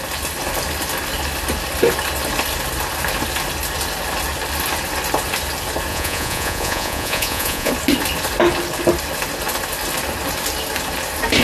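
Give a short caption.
Pork ribs frying in a saucepan of bubbling oil: a steady sizzle, broken by a few short sharp clicks and knocks.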